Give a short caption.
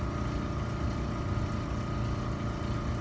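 Steady low mechanical hum with a faint thin high tone, even throughout: room background noise.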